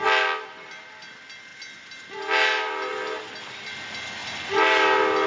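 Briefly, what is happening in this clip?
Amtrak GE Genesis diesel locomotive's multi-chime air horn sounding long, long, short, long: the signal for a grade crossing.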